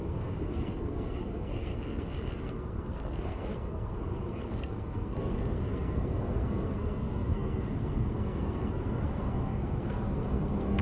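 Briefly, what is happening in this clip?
Wind buffeting the microphone as a steady low rumble.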